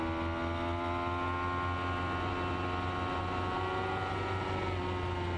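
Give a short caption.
Racing motorcycle engine heard from onboard, held at high revs with its pitch sweeping down and up through the corners.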